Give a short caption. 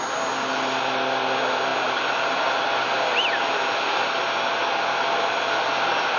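Steady rushing hiss with a thin high whine from the parked C-5B Galaxy's auxiliary power equipment running on the ramp.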